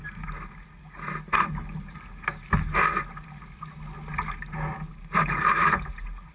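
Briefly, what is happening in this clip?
Water washing and slapping against the hull of a small sailing dinghy under way.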